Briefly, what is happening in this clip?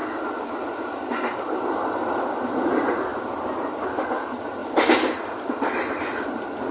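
JR 205 series electric commuter train running along the track, heard from the driver's cab, with occasional clacks from the wheels.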